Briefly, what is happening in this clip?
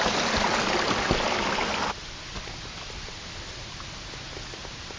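Small mountain stream rushing over rocks, a steady even rush.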